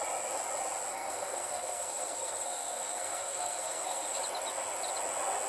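Distant electric train running along the track, a steady far-off rumble, with an insect trilling steadily at a high pitch and a few quick insect chirps about three and a half seconds in.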